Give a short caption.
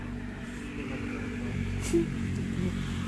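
A small engine running at a steady speed, a low droning hum.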